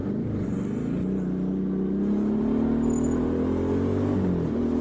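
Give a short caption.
Motorcycle engine and exhaust running under way.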